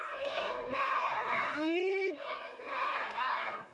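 A group of young children shouting and cheering together in high voices, calling out encouragement ('힘내라!', 'cheer up!').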